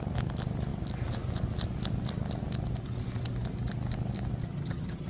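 A domestic cat purring close to the microphone: a strong, steady low rumble with many small clicks scattered over it.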